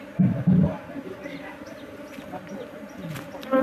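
Honeybees buzzing around an open wooden beehive, a faint steady hum, with two sharp wooden knocks about half a second in as the hive's wooden lid is set down on the box.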